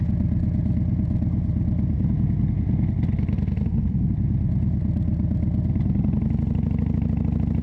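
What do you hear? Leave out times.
Harley-Davidson Dyna Fat Bob V-twin running under way through a KessTech ESM3 exhaust, loud and steady.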